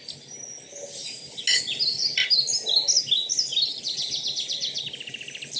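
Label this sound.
bird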